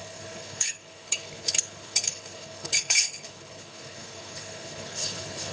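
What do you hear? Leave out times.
A wooden spatula knocking and scraping sour cream out of a glass into a frying pan.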